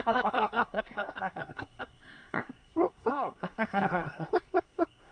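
Men laughing and snickering in quick repeated bursts of voice.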